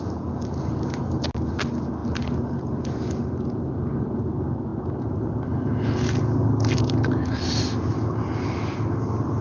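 Someone getting a drink: faint clicks and rustling handling noise, with one sharper click about one and a half seconds in, over a steady low hum.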